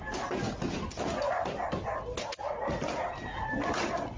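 A machete chopping at bamboo posts while a bamboo-and-timber shack is knocked apart: a string of sharp knocks and cracks, with animal calls behind.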